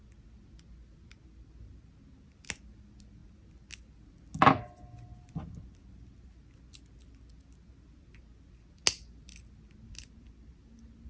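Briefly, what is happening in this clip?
Small flush cutters snipping the ends of 0.5 mm elastic stretch cord: about a dozen faint, sharp snips at irregular intervals as each tail is trimmed off.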